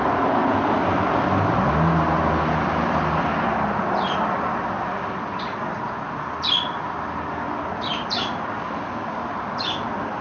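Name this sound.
pet bird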